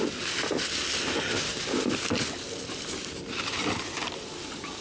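Bubble wrap and cardboard rustling and crinkling as a radio set is lifted out of a packed box, with a few sharp crackles.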